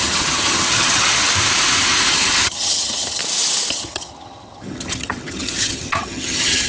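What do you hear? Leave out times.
Salt pouring from a bag into a plastic container.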